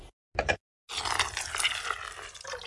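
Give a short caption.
Close-up food-preparation sounds in quick succession: crunching as a knife cuts into a pomelo's thick rind, liquid and sugar being poured into a pan, and a spatula spreading and scraping a thick orange paste. There are short silent breaks between the shots.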